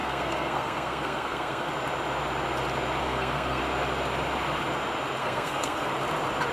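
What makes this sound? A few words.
car road noise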